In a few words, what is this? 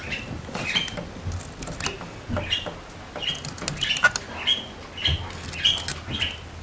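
parrot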